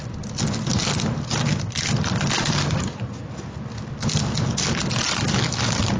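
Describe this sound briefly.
Foil wrapper of a Topps Chrome baseball card pack crinkling and tearing as it is opened.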